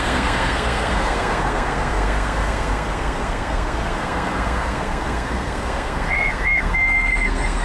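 Steady low rumbling vehicle noise. From about six seconds in, a thin high whistling tone comes and goes in short blips and longer held notes.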